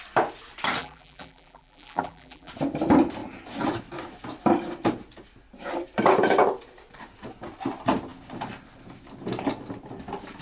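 Workshop clatter: irregular metal clanks, knocks and clicks of tools and parts being handled at a car's engine bay during an engine installation.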